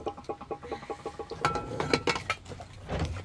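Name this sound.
dishes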